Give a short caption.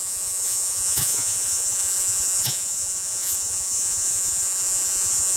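An axe head being tapped down onto a new hickory handle in a trial fit.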